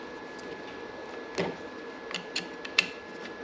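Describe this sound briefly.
Irregular clicks and light knocks from parts being handled and pressed while a heated grip is worked onto a motorcycle handlebar, over a faint steady hum.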